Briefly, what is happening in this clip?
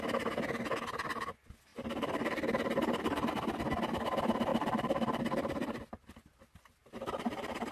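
Steel hand rasp being worked along the edge of an oak handle blank.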